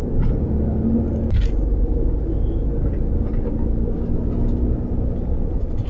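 Truck engine running steadily, heard inside the cab while driving: a low rumble, with short knocks about half a second and a second in.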